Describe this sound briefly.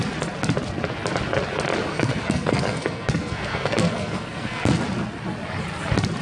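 Fireworks display.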